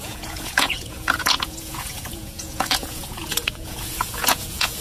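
A hand pushing through wet grass stems in shallow muddy water: an irregular string of sharp rustles and squelches.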